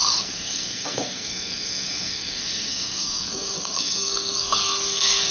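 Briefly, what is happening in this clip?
Dental implant surgical handpiece turning a 3.5 × 10 mm guided drill, a steady whine with a lower hum as it widens the implant hole in the upper jawbone through a surgical guide.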